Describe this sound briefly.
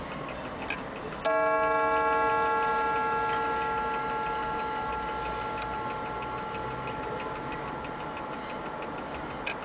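German HAS striking mantel clock ticking as its hands are turned by hand.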